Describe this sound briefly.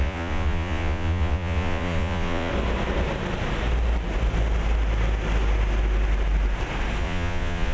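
Torrential typhoon rain pouring steadily.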